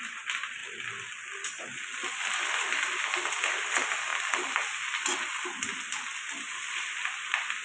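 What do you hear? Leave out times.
Sliced okra and onions sizzling in an aluminium kadai over a gas flame, stirred with a spatula that scrapes and clicks against the pan.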